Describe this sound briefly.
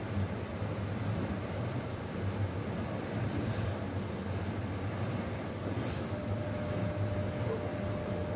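Keikyu electric train rolling slowly through an automatic train washer, with a steady low rumble from the train and the washer's spinning side brushes.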